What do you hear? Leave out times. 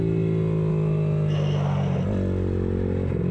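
Pitbike's single-cylinder four-stroke engine revving hard on track.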